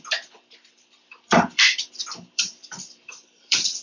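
Irregular light clicks and taps of a standard poodle's paws and claws on a hardwood floor and a low training platform as the dog shifts position, with one louder knock about one and a half seconds in.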